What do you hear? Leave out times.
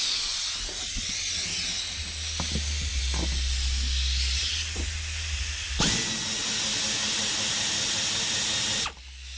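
Power tool, likely a drill, running in several long steady stretches that stop abruptly, with quieter clicking and clattering of hand work on metal between them.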